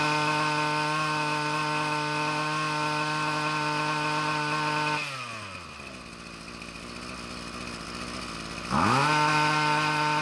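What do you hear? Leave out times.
Hitachi CG24ECP(S) 24cc two-stroke brushcutter engine running.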